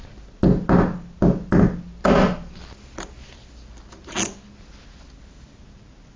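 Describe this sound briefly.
Blowtorch valve parts (steel spindle, brass nut and knurled knob) being handled and fitted together by gloved hands: scattered light clicks and taps.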